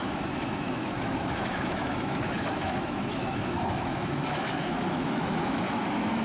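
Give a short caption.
Diesel automated side-loader garbage truck running, its engine rising and falling in pitch as it pulls up and works the hydraulic arm to grab, lift and dump a trash cart.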